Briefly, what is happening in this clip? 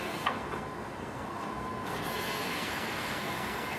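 Tako Ferry car ferry under way.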